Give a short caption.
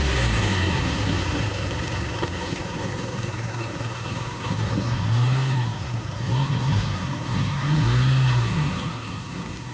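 A 4x4 SUV's engine working hard under load as it drives through deep mud close by, growing louder and holding high revs.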